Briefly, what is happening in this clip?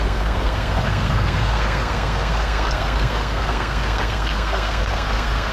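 Calm sea water lapping gently, a steady soft wash of water with faint small splashes.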